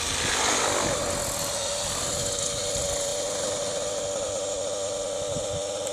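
T-Rex 700 radio-controlled helicopter rushing in low during an autorotation landing, its rotor swooshing loudest about a second in. It then sits on the ground with its motor running steadily at idle and the rotor still turning.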